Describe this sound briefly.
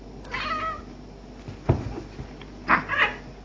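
Two male cats fighting.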